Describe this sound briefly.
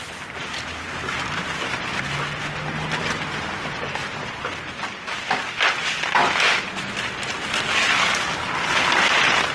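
Wet splashing and slopping of liquid paint and mud being poured and smeared, coming and going.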